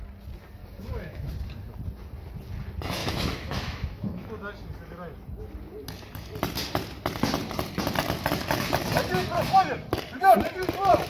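Paintball markers firing: a quick run of sharp pops and the smack of balls on bunkers starts about halfway through, with players shouting in the distance near the end.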